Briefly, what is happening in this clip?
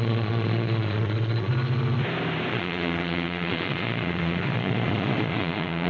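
Haulpak mining dump truck's diesel engine running with a steady low drone.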